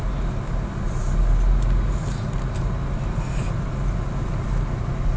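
Large truck engines idling in a queue, a steady low rumble, with a few faint short hisses.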